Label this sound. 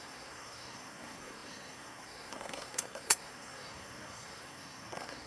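insects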